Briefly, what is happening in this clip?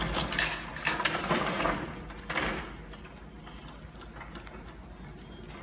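Demolition excavator's grab tearing into a building.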